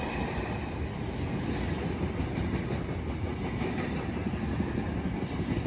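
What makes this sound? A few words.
freight train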